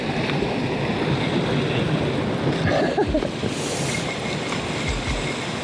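Small mountain stream running over rocks in a steady rush of water, with a short louder sound about three seconds in.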